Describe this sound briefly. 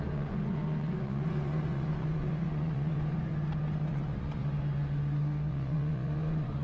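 Snowmobile engine running steadily under the rider, holding a near-constant pitch while cruising along the trail.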